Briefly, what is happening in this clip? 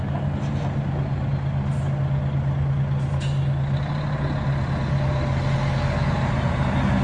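Diesel engines of a Hitachi Zaxis 350LCN excavator and a four-axle dump truck running steadily.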